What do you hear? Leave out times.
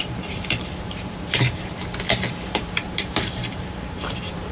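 Aluminum foil shielding tape crinkling and crackling as it is wrapped and pressed by hand around a cluster of capacitors: a dozen or so scattered sharp crinkles.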